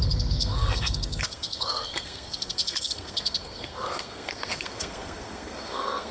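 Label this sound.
animal calls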